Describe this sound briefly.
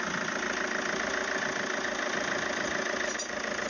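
Hyundai Santa Fe diesel engine idling steadily.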